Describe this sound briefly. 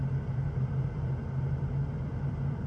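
Steady low drone inside the cabin of a Boeing 717-200, from its rear-mounted Rolls-Royce BR715 turbofan engines and airflow, unchanging throughout.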